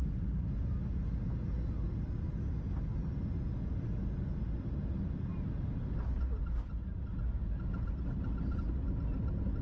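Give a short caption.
Airliner cabin noise during landing.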